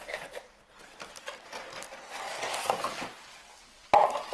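Cardboard scraping and clear plastic bags of plastic capsules rustling and clicking as a toy kit is unpacked from its box, with one sharp knock about four seconds in.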